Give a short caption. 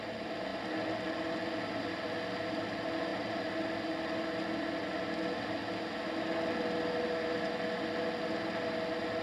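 Tetras ultralight aircraft's engine and propeller running steadily in cruise flight, with airflow rushing past.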